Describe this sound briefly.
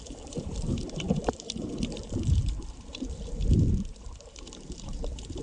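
Muffled underwater sloshing and bubbling heard through an action camera as a snorkeler swims.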